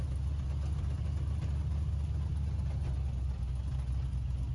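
Chevy 350 small-block V8 with a big solid roller cam, running steadily at low revs with a loud low rumble, the 1969 Chevy C10 pickup moving in low gear.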